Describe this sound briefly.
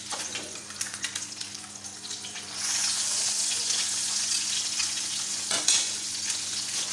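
Eggs frying in desi ghee in a frying pan.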